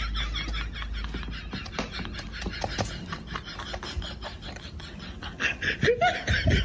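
A cat eating dry kibble from a bowl, its bites making sharp crunches. A short bout of laughter comes in near the end and is the loudest sound.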